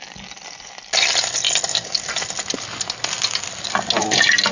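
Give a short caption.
Bannock frying in a pot of hot oil on a wood stove, sizzling and crackling loudly.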